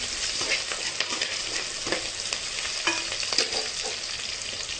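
Chopped onions and whole spices sizzling in hot oil in an aluminium pressure cooker, with a spoon scraping and clicking against the pot at irregular moments as they are stirred.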